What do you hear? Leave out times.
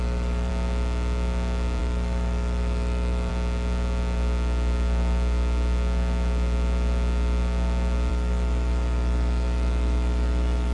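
Steady electrical mains hum with a buzz of many higher overtones above it.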